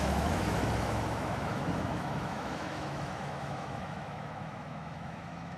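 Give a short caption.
Diesel articulated lorries pulling up a long uphill grade under load, one after another, each swelling and fading as it passes, with cars and tyre noise in between.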